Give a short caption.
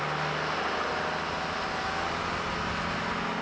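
Pickup truck driving along a road: steady wind and road rush with the engine running underneath, heard from the cab.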